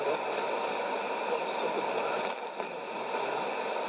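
Shortwave AM broadcast coming through a Sony ICF-2001D receiver tuned to 11580 kHz: a weak voice under a steady hiss of static. A brief click comes about two and a half seconds in.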